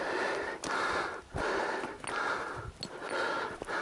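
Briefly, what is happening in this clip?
Heavy, rhythmic breathing of a person exerting themselves on foot, with a few sharp clicks among it.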